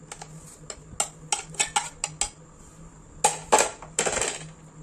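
Kitchen utensils clinking and scraping against ceramic dishes as spice powders are tipped off a plate into a bowl: a string of light clicks, then a few louder clinks and a short scrape a little after halfway.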